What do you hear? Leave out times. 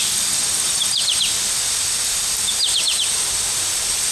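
Crickets chirping.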